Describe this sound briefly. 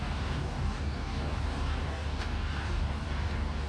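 Diesel engines of a large passenger ship running with a steady low drone as the ship manoeuvres slowly at close range.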